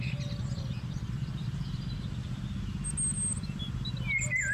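Small birds chirping over a steady low hum: a couple of short calls just after the start and a quick run of chirps near the end.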